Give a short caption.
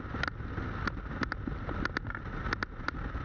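Motorcycle riding at road speed, recorded by an onboard camera: a steady engine drone mixed with wind rush on the microphone, broken by many short sharp clicks.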